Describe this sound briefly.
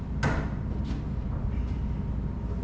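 Scattered metallic clicks and knocks of locking pliers working on a faucet's fittings, about six in all.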